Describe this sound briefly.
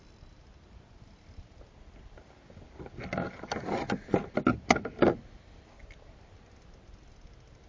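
Spinning reel being cranked while a bull redfish pulls hard on the line, with faint fast clicking.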